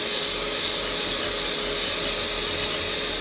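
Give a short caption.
TEO Pro electric hand mixer whipping egg whites and sugar into stiff meringue in a glass bowl. It starts abruptly and runs with a steady whine.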